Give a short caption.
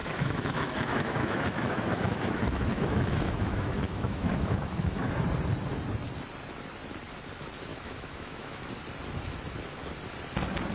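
Heavy rain pouring on wet ground with long rolls of thunder.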